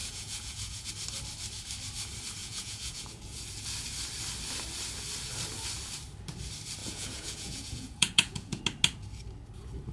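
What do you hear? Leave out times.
Hand-turned rotary stone quern grinding grain: a steady, gritty rumble of the upper stone rubbing round on the lower one, with occasional small knocks.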